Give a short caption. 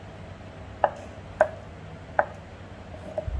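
Large kitchen knife cutting through soft tofu and knocking on a wooden chopping board.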